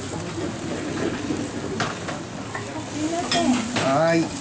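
Skewered eel fillets sizzling steadily over a charcoal grill, with a couple of sharp clicks. A brief pitched sound rises and falls near the end.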